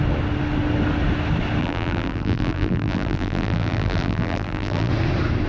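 Wind buffeting the microphone over the steady low drone of ship engines, with a constant hum tone running through it.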